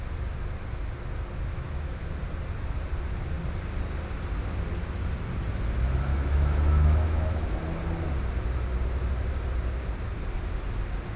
Sec., Xinsheng N. Rd., Zhongshan Dist. - Intersection corner
Intersection corner, Environmental sounds, Traffic Sound, Binaural recordings, Zoom H4n+ Soundman OKM II
Zhongshan District, Taipei City, Taiwan, February 2014